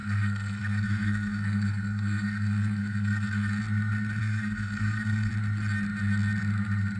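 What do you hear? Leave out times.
Electric motors and propellers of a tricopter running steadily in flight, heard from on board the craft: a loud, even drone with a fainter higher whine above it.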